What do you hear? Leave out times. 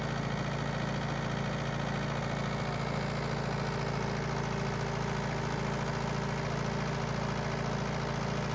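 Mahindra tractor's diesel engine running steadily at a constant speed with an even, pulsing beat, powering a pipe pump that draws water out of the canal through a large hose.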